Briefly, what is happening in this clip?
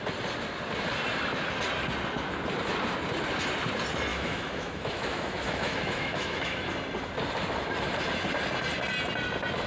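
Empty container flatcars rolling past at about 38 km/h, wheels clattering over the rail joints with a steady rattle of the unloaded wagons. A high whine from the wheels comes and goes as they pass.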